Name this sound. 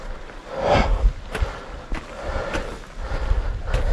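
breathing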